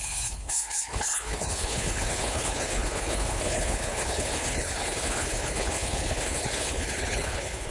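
ED4M electric multiple unit sounding two short horn blasts about half a second in, then passing close by with the steady noise of its wheels on the track, easing slightly near the end.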